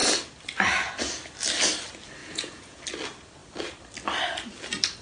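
Sniffling and chewing, in a handful of short, noisy bursts spread over a few seconds. The sniffles come from a nose running with the heat of extremely spicy Korean ramen.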